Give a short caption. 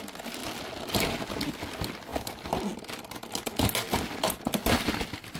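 Hard plastic display shelves and miniature toy food pieces being handled and shifted, a steady rustle broken by frequent sharp plastic clicks and clacks.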